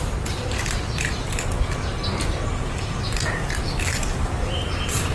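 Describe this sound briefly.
A cat chewing crunchy food: a faint, irregular run of short crisp clicks and crunches.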